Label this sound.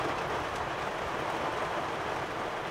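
rain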